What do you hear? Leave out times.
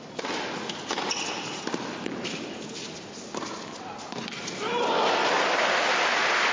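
Tennis rally.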